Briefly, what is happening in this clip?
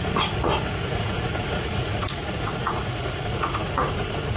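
Chef's knife chopping a bar of dark chocolate on a wooden cutting board.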